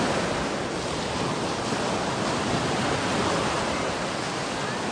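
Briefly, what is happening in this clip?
Small Gulf of Mexico surf breaking and washing up a sandy beach.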